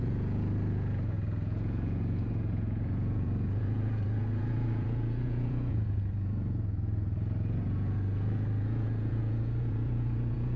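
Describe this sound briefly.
Honda FourTrax 300 ATV's single-cylinder four-stroke engine running while riding.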